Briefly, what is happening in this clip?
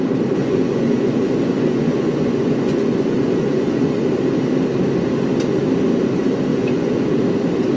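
Steady, even rushing noise that does not change.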